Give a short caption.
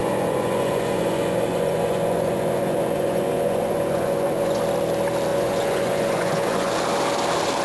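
Small waves washing and splashing steadily onto a stony shore.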